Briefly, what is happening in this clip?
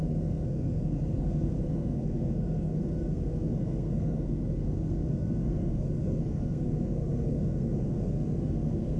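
Cabin noise inside a Boeing 737-700 taxiing, its CFM56-7B engines at idle: a steady low drone.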